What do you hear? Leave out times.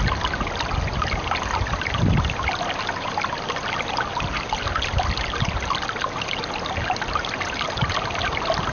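Shallow creek flowing through water-willow, a steady fine trickling and babbling of water.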